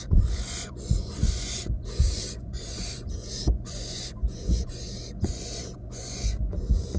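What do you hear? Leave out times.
Barn owl nestlings' food-begging calls.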